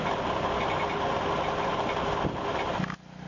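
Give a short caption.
Engines running steadily in three spliced shots, each break a sudden cut.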